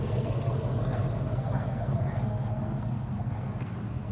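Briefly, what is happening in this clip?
A vehicle engine idling.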